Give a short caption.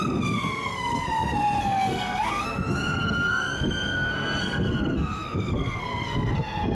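Ambulance siren on a West Midlands Ambulance Service Fiat Ducato, sounding a slow wail.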